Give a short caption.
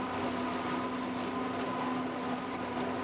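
Motorboat engine running steadily under way.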